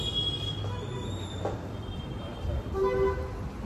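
Street traffic noise with a high-pitched squeal in the first half-second and a short vehicle horn toot about three seconds in.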